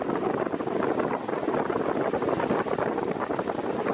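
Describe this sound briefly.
Arno Silence Force 40 cm electric fan running, a steady rush of air blowing onto the microphone.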